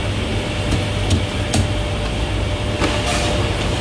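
A Chinese cleaver knocks a few times, spaced irregularly, on a thick wooden chopping block while cutting braised goose, over a steady low rumble.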